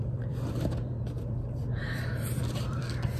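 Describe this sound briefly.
A deck of cards being handled and shuffled: soft rustles and a few scattered light clicks, over a steady low hum.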